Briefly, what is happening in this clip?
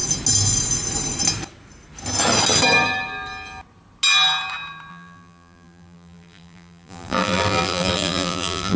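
Rust-remover liquid poured from a glass bottle into a narrow plastic tube holding a rusty knife blade: a steady splashing pour whose pitch climbs as the tube fills. Before the pour there are a few short metallic clinks that ring briefly, from the wired blade being handled.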